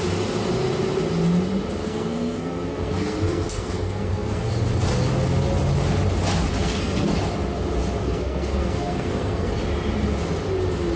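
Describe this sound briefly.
Inside a city bus under way: low rumble of the engine and road.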